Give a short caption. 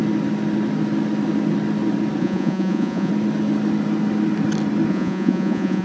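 Steady engine and airflow noise inside the cabin of a Boeing 747-400 in the climb after takeoff, its General Electric CF6 turbofans running at climb power. A deep, even drone carries a faint steady whine above it.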